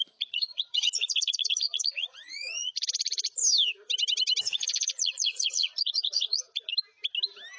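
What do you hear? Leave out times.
Young lovebird chirping in quick trains of high, rapid chirps, mixed with a few rising calls.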